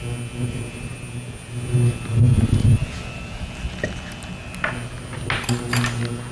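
Induction cooktop humming under a frying pan as it heats oil, a low electrical hum that swells and fades in spells with a faint high whine above it. A few light metal clinks of a measuring spoon being set down come about four and a half to five and a half seconds in.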